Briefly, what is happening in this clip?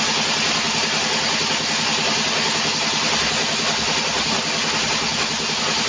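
Sawmill's vertical band saw running steadily, its drive engine humming under a constant high hiss.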